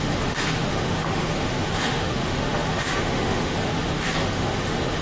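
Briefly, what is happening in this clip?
Paring knife slicing lengthwise through spring onion on a wooden cutting board.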